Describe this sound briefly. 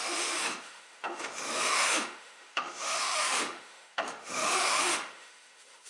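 Wood lathe spinning a wooden spindle while an abrasive sanding pad is held against it: a steady motor hum under a loud rubbing hiss.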